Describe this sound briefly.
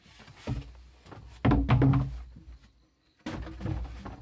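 A series of irregular thuds and cracks, about a dozen spread over the stretch, some loud and some with a short low ring, over a faint steady high tone.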